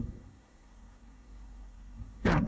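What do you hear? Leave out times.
Underwater knocks and clicks carried through a speargun-mounted camera housing.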